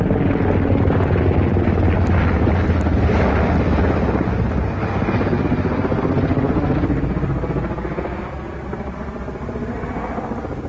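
Helicopter flying overhead, its rotor noise loud at first and fading gradually over the second half as it moves away.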